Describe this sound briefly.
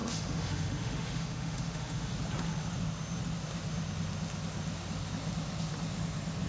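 Rock-crawler buggy's engine running steadily as it crawls slowly over rocks and roots, with no big revs.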